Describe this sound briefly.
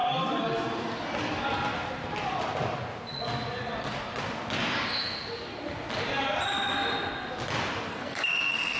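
Handball game in a large sports hall: the ball bouncing on the court floor and shouting voices, with the sound echoing in the hall.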